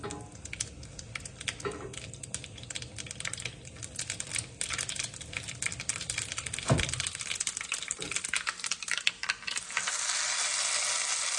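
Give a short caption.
Mustard seeds, dried red chillies and curry leaves crackling in hot oil in a small pan, a rapid scatter of sharp pops.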